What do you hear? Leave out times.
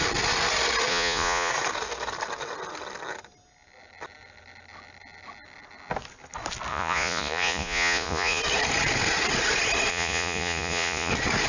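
Onboard sound of an Arrma Mojave 1/7-scale electric RC truck: a loud rush of wind and tyres tearing over grass, with the motor whining.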